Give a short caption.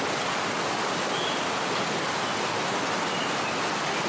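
Creek water flowing, a steady rushing noise.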